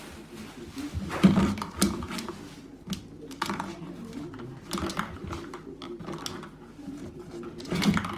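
A cat batting at a plastic ball-track toy: irregular clicks, knocks and short rattles of the plastic and the ball in its track.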